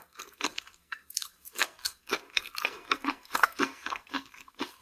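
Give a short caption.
Close-miked chewing of crunchy raw seafood: rapid, rhythmic crunches.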